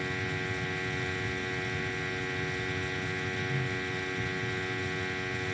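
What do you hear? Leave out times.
Steady electrical hum made of many unchanging tones, over a faint low rumble.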